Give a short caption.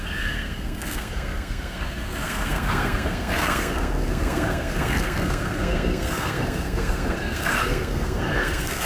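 Boat motors running around the marina.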